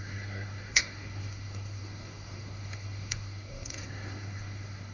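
Small metallic clicks of needle-nose pliers working a chainsaw starter pawl's broken spring, bending it back into shape: one sharp click about a second in, then a few faint ticks, over a steady low hum.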